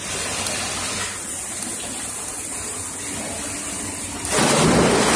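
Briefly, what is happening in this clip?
Water from a spout in a stone wall pouring steadily into an indoor swimming pool.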